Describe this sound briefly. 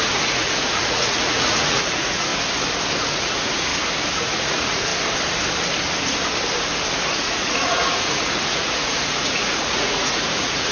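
Heavy rain falling steadily, with a few sharper drops tapping now and then.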